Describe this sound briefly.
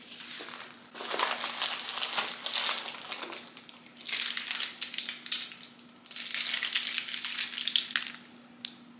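Packing peanuts and clear plastic wrap rustling and crinkling as hands dig through a cardboard box and lift out a wrapped bar of soap.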